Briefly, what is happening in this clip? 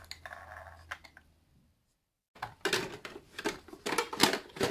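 Hard plastic clicks and knocks from an RC truck's plastic body shell being handled and pressed onto its chassis.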